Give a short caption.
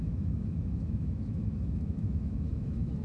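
Airbus A380-800 cabin noise in the climb just after take-off: a steady, deep roar of the jet engines and airflow, heard inside the cabin at a window seat.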